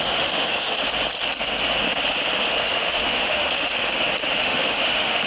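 Clear plastic wrapping crinkling in the hands as a ring is unwrapped, a fast run of crackles that stops about four and a half seconds in, over a steady background hiss.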